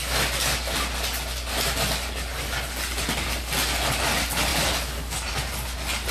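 Handling noise as thrift-store items are unpacked: irregular rustling with light knocks, over a steady low hum.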